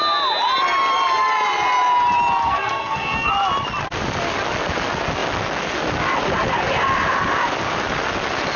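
Spectators' voices yelling long, drawn-out shouts; after a cut about four seconds in, a steady noise of heavy rain on the microphone, with faint voices under it.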